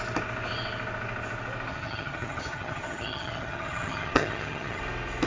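A steady low mechanical hum, like a motor running, with a few sharp clicks and knocks of kitchen knives against fruit, cans and a metal bowl. The loudest knock comes about three quarters of the way in.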